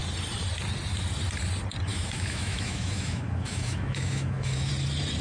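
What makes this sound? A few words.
spray paint can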